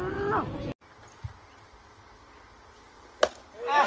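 A person laughing, cut off abruptly about a second in, then quiet outdoor ballpark background. Near the end a single sharp crack of a bat hitting a pitched baseball, followed at once by people starting to shout.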